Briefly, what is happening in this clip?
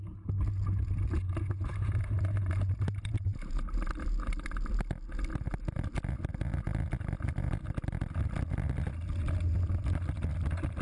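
Steady rumble and rattle of a mountain bike ridden over a rocky, gravelly trail, recorded by a GoPro HD2 mounted under the saddle.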